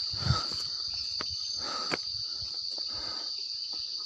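Crickets trilling steadily on one high pitch, with scattered soft thumps and a couple of sharp clicks about half a second and two seconds in.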